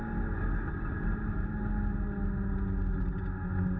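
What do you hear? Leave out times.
Peugeot 205 rally car's engine heard from inside the cabin, running hard over a constant low road rumble.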